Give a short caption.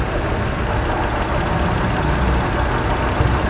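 Volvo S80 3.2-litre inline-six engine idling with a coarse, chunky grinding rattle and a few sharper knocks: the engine is shaking on a broken engine mount.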